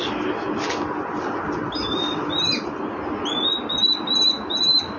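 Common kestrel chicks' begging calls at feeding time: two high calls about two seconds in, then a quick series of five short, clipped calls. A steady background hum runs underneath.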